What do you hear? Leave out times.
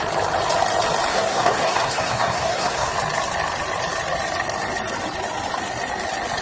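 Water pouring and splashing steadily down a small homemade tabletop waterfall fountain.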